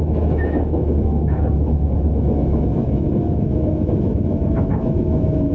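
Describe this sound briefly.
Interior running sound of a JR 413-series resistor-controlled electric train: a steady loud rumble of wheels and running gear, with a motor and gear whine falling slowly in pitch as the train loses speed. Several brief high squeals are scattered through.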